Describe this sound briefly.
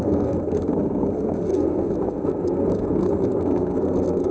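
A vehicle drives down a dirt road with a steady engine drone and tyre noise, plus scattered sharp clicks and rattles from stones and loose parts.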